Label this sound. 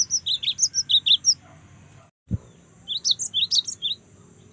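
cinereous tit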